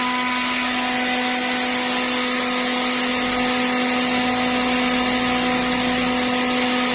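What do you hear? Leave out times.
Inverter-driven screw air compressor running loaded: a steady motor whine with noise.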